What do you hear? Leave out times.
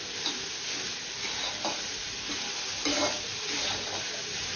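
Shredded cabbage, capsicum and carrot sizzling in a metal kadhai while a flat metal spatula stirs and tosses them.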